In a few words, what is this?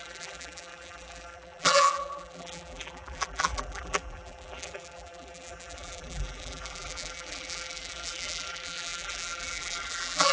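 air rifle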